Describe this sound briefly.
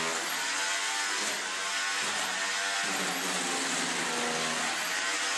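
Handheld power tool cutting into a concrete ceiling beam, its motor running loud with a pitch that repeatedly dips under load and recovers.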